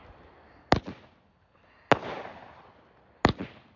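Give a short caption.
Multi-shot consumer fireworks cake firing.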